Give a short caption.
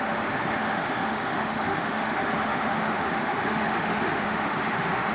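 Engine-driven rice huller of a truck-mounted mobile rice mill running steadily, milling paddy into rice on its first pass.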